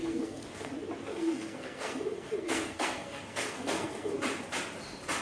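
Domestic pigeons cooing in low, repeated calls. From about one and a half seconds in, a run of sharp taps, the loudest sounds here: beaks pecking grain off the ledge.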